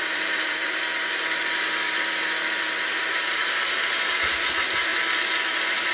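Farberware personal blender running, its motor whining steadily as the blade crushes hot Cheetos in the cup; the sound cuts in suddenly just after the start.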